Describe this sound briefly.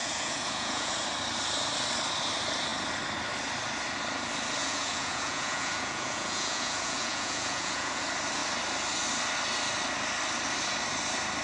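Air ambulance helicopter running on the ground with its rotor turning, a steady rotor and turbine noise over a thin high whine that slowly rises in pitch.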